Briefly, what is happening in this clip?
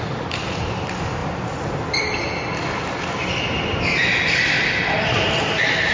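Sports shoes squeaking in short, high chirps on a polished wooden badminton court, echoing in a large hall.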